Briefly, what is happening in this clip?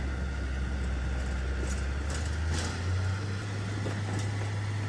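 Heavy diesel engine of earthmoving machinery running without a break.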